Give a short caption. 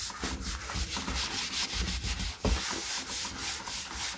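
Paper towel wiped briskly back and forth over a laptop's plastic lid, a rubbing hiss in many quick strokes.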